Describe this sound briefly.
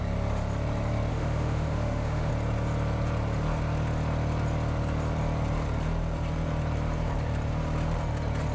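A vehicle's engine running steadily with a low, even drone.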